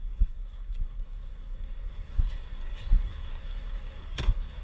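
Heavy truck engine idling with a low, uneven rumble. A sharp knock comes about four and a half seconds in.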